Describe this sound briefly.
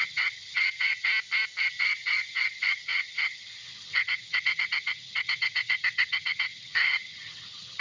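Custom-made duck call blown in long runs of short quacking notes.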